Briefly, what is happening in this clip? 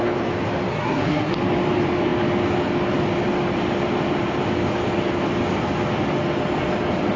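Case Axial Flow 9230 combine running while harvesting, heard inside the cab: a steady machinery drone with a constant whine.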